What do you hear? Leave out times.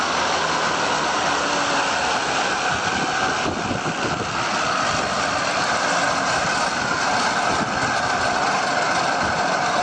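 New Holland 1442 Discbine disc mower-conditioner running under tractor PTO power, its cutterbar discs spinning at speed with a steady mechanical whir over the tractor's engine.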